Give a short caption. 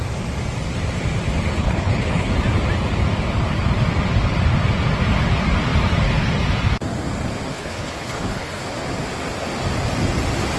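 Ocean surf breaking and washing up the beach, a steady rush that swells and eases, with wind buffeting the microphone.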